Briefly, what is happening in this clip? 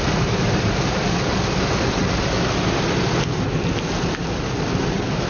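Heavy rain drumming on a car's roof and windshield, heard from inside the cabin over the steady low rumble of the moving car.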